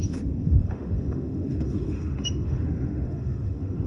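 Gorenje WA65205 washing machine's control panel giving a short, high beep as a key is pressed, twice: right at the start and again about two and a half seconds in.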